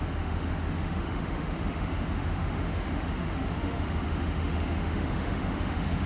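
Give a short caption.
Cruise ship ASTORIA's engines giving a steady low rumbling drone, growing gradually louder as the ship comes closer beneath.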